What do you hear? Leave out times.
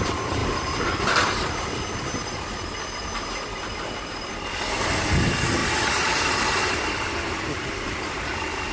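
Bus with a 350 small-block Chevy V8, heard from inside the cabin while driving, the body and windows rattling.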